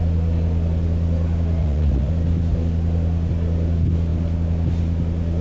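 Steady low electrical hum made of several even, unchanging pitches, with a few soft knocks about one and a half and three and a half seconds in.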